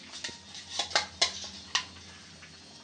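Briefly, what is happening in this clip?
Metal spatula clinking and scraping against a metal kadai as hilsa fish pieces go into a simmering curry.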